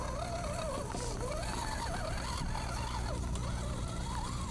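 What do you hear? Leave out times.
Radio-controlled scale truck's electric motor and gears whining, the pitch wavering up and down with the throttle.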